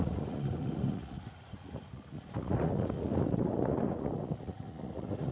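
Motorcycle running along a rough dirt track, heard from the rider's seat, with wind buffeting the microphone. The noise dips briefly about one and a half seconds in, then picks up again.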